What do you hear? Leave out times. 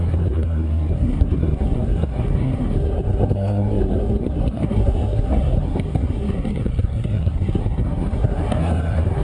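Acura NSX's mid-mounted V6 with a Comptech exhaust under hard acceleration, heard from inside the cabin over heavy road and wind rumble.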